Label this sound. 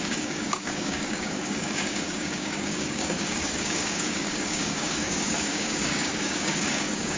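frying pan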